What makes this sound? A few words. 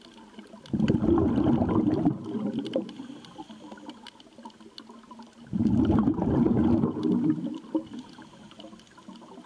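scuba bubbles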